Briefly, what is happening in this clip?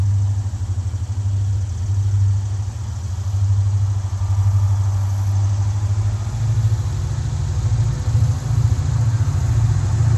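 Diesel locomotive engine running as it approaches, still out of sight: a low pulsing rumble that grows gradually louder.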